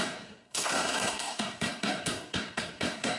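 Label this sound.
hammer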